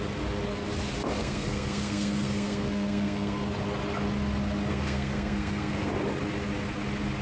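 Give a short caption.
A steady low mechanical hum, like a motor or fan running.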